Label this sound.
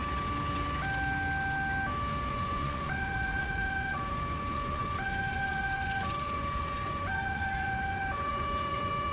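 crossing alarm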